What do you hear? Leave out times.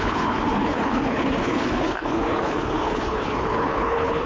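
Steady hum of motor-vehicle traffic.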